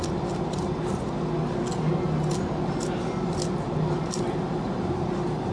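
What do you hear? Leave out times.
A steady low machine hum, with scattered short ticks and clicks from a knife cutting along a whole amberjack's belly and fin bones.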